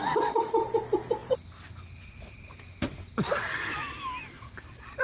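A rapid run of high-pitched laughter, about six bursts a second, cut off after a second and a half. Later comes a sharp click, then a short sliding voice-like sound.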